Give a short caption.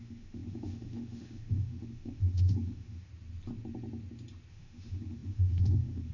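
Typing on a computer keyboard and clicking a mouse: scattered light clicks over clusters of dull low thumps.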